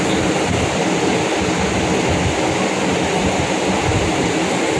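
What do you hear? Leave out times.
Steady background room noise: a continuous, even hiss with no speech.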